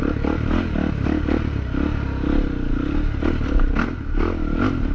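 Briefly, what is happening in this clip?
Off-road trail motorcycle engine running under load, its pitch rising and falling with the throttle as it is ridden over rough ground, with frequent knocks, clatter and scrapes from the bike jolting over the trail.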